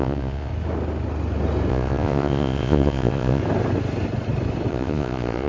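Motorcycle engine, the single-cylinder of a TVS Apache RTR 160 4V, running steadily on the move, with wind and road noise. Its note rises a little about halfway through.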